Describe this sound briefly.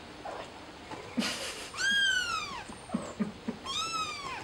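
Kitten mewing over and over: about ten high-pitched cries that each rise and fall in pitch, with a few lower, shorter mews between them.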